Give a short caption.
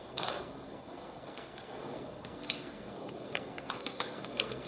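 Scattered clicks and light knocks of a camera charger's open power-supply board and its plastic cover being handled and turned over on a workbench.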